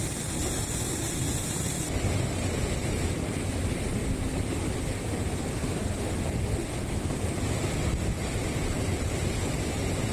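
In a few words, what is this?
rushing water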